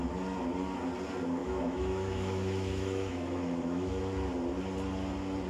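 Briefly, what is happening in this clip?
Portable thermal fogging machine running steadily with a loud buzzing drone, its pitch wavering slightly now and then while it puts out insecticide smoke.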